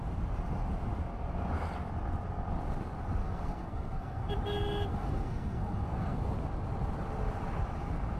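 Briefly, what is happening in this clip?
Yamaha motorcycle running steadily at cruising speed, with heavy wind and road rumble.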